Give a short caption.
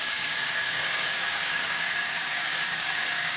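Sawmill band saw running and cutting lengthwise through a timber block: a steady hiss with a thin high whine that holds even throughout.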